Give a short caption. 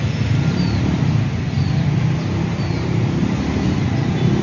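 Engines of passing road traffic, likely small motorcycles, droning past.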